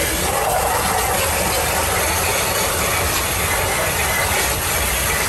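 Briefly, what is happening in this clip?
Water from a hose spray nozzle rinsing the fins of an air-conditioner condenser coil: a steady hiss of spray.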